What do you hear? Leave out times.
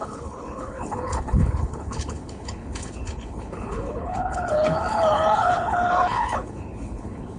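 Chickens clucking in their run.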